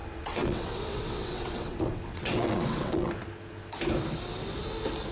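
Battery-powered electric drive motors of a home-built remote-control lawn mower whining as they drive its wheels in three short runs, each starting with a sharp click.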